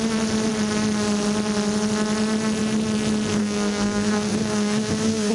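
Brushless motors and propellers of an F330 quadcopter, heard from its onboard camera, giving a steady droning hum. Near the end the pitch slides down and settles lower as the throttle is cut and the quad comes down into the grass.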